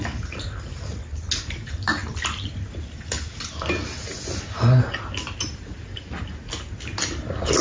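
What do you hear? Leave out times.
Spoons and chopsticks clicking and scraping against ceramic bowls as two people eat soup, with slurping and chewing noises between the clicks.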